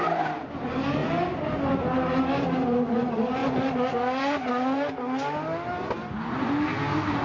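Nissan Skyline R32 drift cars' engines revving hard, the pitch climbing and dropping again and again with the throttle, with tyres squealing through the slides.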